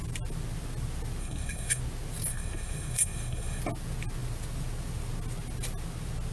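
A few sharp snips of upholstery scissors cutting dovetail ends into ribbon. The loudest snip comes just before three seconds in. A low steady hum sits underneath.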